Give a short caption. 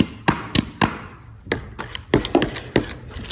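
A metal spoon stirring slime in a mixing bowl as activator is worked into the glue.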